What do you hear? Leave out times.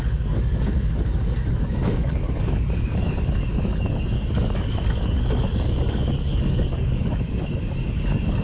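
Side-by-side UTV's engine running under way, heard from inside the cab.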